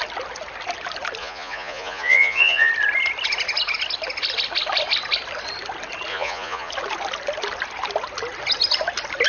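A small songbird calls over a steady trickle of running water: a few short whistled chirps about one and a half seconds in, then a high buzzing trill.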